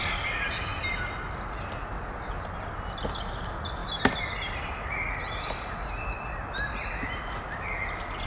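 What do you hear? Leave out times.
Dry grass and fallen leaves rustling and crackling in short, scattered bursts as hands dig around porcini mushrooms and a person moves through the leaf litter, over a steady outdoor hiss.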